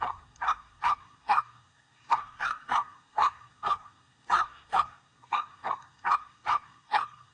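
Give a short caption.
Waterfowl calling.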